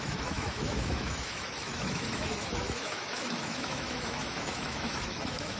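Heavy rain pouring down in a steady hiss, with an uneven low rumble underneath.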